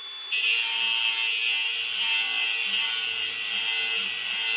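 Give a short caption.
Makita angle grinder with a cut-off disc cutting through saw-blade steel: steady grinding noise with a high whine.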